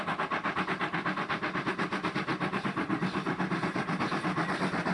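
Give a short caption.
Steam locomotive hauling a passenger train, its rapid exhaust beats growing steadily louder as it approaches.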